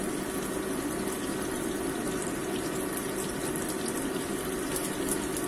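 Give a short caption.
A seasoned fish piece shallow-frying in hot oil in a wok: a steady sizzle with scattered small pops.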